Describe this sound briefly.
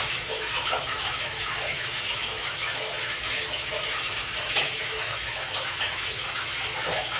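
Water running steadily from a tap with irregular splashing, as in a bathroom being washed down.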